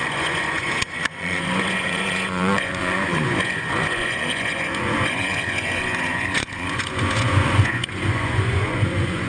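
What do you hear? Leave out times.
Motocross dirt bikes racing: the rider's own engine revving hard, its pitch climbing and dropping again and again as it shifts through the gears, with the engines of the surrounding pack of bikes mixed in.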